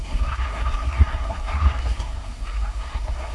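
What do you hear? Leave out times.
A fishing kayak on open, choppy water: water slapping the hull, a low steady rumble of wind on the microphone, and several sharp knocks on the plastic hull.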